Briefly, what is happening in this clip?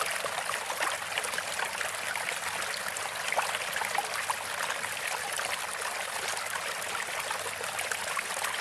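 Running water babbling steadily, a dense run of small trickles and splashes.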